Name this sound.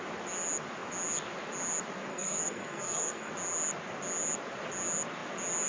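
insect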